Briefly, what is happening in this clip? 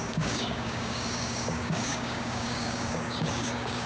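Floor pump inflating a bicycle inner tube.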